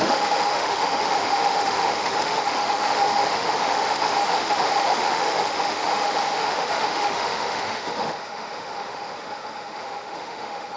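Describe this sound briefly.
Wind rush and road noise from a moving Suzuki DR650 dual-sport motorcycle.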